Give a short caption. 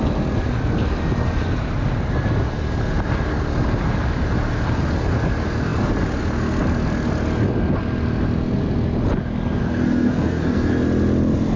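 ATV engines running hard off-road.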